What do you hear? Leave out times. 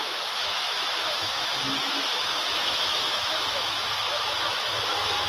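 Heavy rain falling steadily, a dense even hiss of a downpour on a street.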